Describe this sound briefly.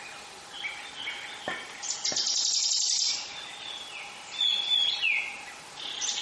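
Several forest birds calling.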